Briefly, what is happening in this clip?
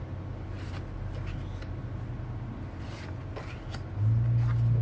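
Thick paper postcards and packaging being handled, with light rustling and small taps and clicks.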